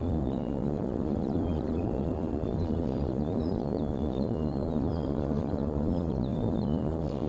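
Outdoor ambience: a steady low rumble, with small birds calling in short whistled notes, several of them dropping in pitch, scattered throughout.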